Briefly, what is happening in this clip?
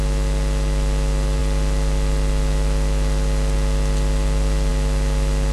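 Steady electrical mains hum.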